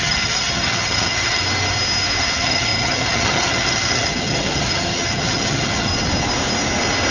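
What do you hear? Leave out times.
Steady jet-engine whine.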